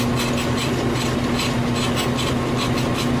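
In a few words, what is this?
brake lathe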